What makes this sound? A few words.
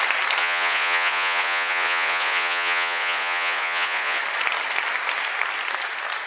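applause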